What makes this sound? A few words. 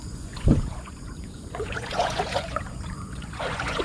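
water splashing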